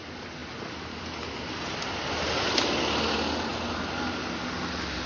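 A road vehicle passing close by on the street, its noise swelling to a peak midway and then fading, over a steady low traffic hum, with a single sharp click at the peak.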